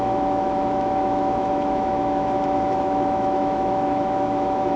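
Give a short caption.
Steady machine hum made of several constant tones over a faint hiss.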